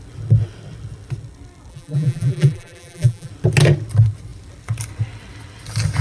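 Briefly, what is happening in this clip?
Stack of paper journaling cards being handled on a wooden table: scattered taps and light knocks.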